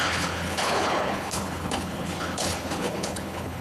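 Hand tools and parts being handled on a metal assembly cart during circuit module assembly: a clattering knock about a second in that fades out, then scattered small clicks and knocks. A steady low hum runs underneath.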